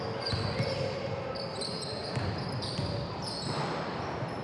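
Basketball play on an indoor court: sneakers squeaking briefly and repeatedly on the floor over the general noise of the game, with a sharp bounce or thud near the end.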